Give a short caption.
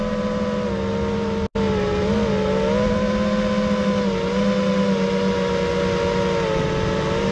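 FPV quadcopter's brushless motors and propellers whining, the pitch rising and falling together as the throttle changes.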